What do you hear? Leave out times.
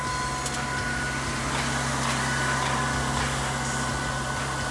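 PowerBoss Armadillo 9X rider sweeper running while it sweeps, a steady low engine hum under a higher steady whine, with scattered ticks.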